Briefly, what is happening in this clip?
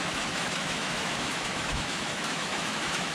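A steady, even hiss like falling rain.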